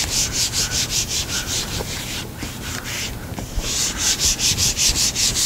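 Handheld eraser scrubbing dry-erase marker off a whiteboard: quick back-and-forth rubbing strokes, about four a second, with a short pause about two and a half seconds in.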